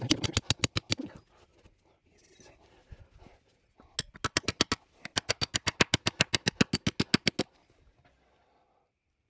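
Hammer struck quickly and evenly, about seven blows a second, in two runs: one of about two seconds at the start and a longer one of about three and a half seconds beginning about four seconds in.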